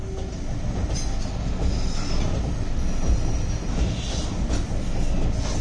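Belt-driven floor lathes running together in a brass workshop: a steady clattering rumble from the spinning spindles and overhead belts and pulleys, with brief higher scraping now and then as hand tools work the spinning brass diyas.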